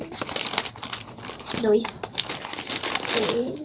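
Plastic candy packaging crinkling irregularly as sweets are handled and packed into small cardboard favour boxes.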